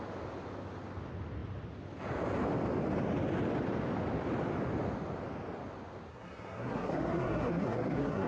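Sea surf breaking on the beach, with wind on the microphone. The noise swells up about two seconds in and again about six and a half seconds in.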